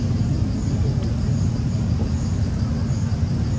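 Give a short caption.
Insects chirping in rapid, even pulses high in pitch, over a steady low hum.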